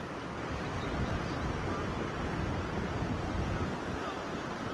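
Steady wash of ocean surf with wind rumbling on the microphone.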